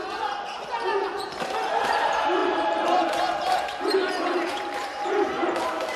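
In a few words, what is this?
basketball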